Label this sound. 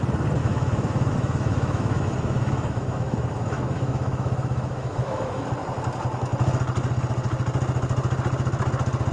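motorcycle engine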